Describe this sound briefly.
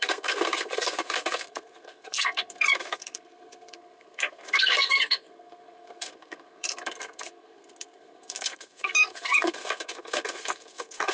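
Plastic packaging rustling and crinkling, with small clicks, as the parts of a ring light kit are unwrapped and handled, in irregular spells with short pauses between them. A faint steady hum runs underneath.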